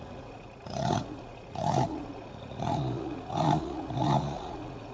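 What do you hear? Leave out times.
Diesel tractor engine idling.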